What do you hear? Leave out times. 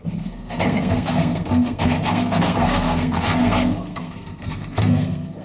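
Rasping, sawing-like strokes of a hand tool in long runs broken by short pauses.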